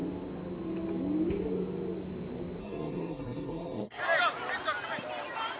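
Distant, muffled voices of players and spectators calling out, over a steady low hum. About four seconds in, the sound cuts abruptly to a clearer recording with louder shouts and calls.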